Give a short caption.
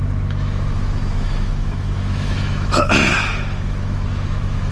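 A heavy diesel engine idling steadily, with a few short, sharp noises over it.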